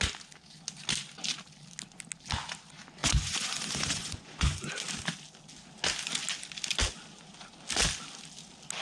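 Conifer branches snapping with sharp woody cracks as they are broken off a snow-laden tree, about nine cracks at uneven spacing, roughly one a second.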